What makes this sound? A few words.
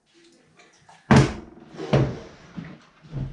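water bottle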